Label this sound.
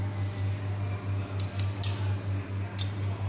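glassware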